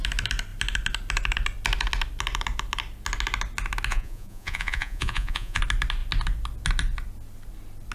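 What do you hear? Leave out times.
Typing on a custom mechanical keyboard: lubed Durock L4 Creamy Purple switches on an aluminium plate, with foamed case and PBT keycaps, keystrokes coming in quick runs with brief pauses between them.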